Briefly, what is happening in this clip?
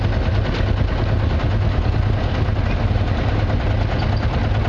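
An old tractor engine running steadily, with a heavy low beat.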